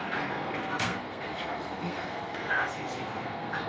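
Doha Metro train running through an underground tunnel, heard from inside the carriage: a steady running noise, with one sharp click about a second in.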